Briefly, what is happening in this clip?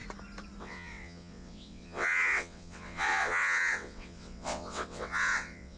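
A flock of house crows cawing.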